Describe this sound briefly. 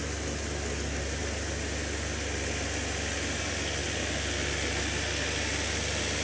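Compact tractor's diesel engine running steadily under load as it drags a rotary tiller through a flooded rice paddy, churning the mud.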